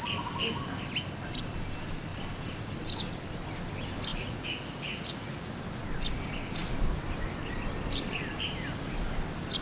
Soundscapes > Urban
250731 084650 PH Calm morning in a Filipino suburb
Calm morning in a Filipino suburb, with cicadas. I made this recording during a calm morning, from the terrace of a house located at Santa Monica Heights, which is a costal residential area near Calapan city (oriental Mindoro, Philippines). One can hear predominant cicadas, the neighbour’s dog barking sometimes, some birds chirping, as well as distant traffic hum, and few human activities. Recorded in July 2025 with a Zoom H6essential (built-in XY microphones). Fade in/out applied in Audacity.